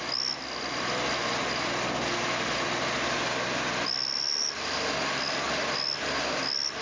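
Diesel tractor engines of a Swaraj 855 FE and a Sonalika, running steadily under heavy load while pulling against each other in a tug-of-war, heard as a constant noisy roar. A shrill whistle sounds over it in short blasts, about seven times, the longest about halfway through.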